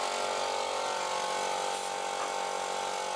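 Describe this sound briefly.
Steady machine running: an electric motor's even whining hum that holds unchanged throughout.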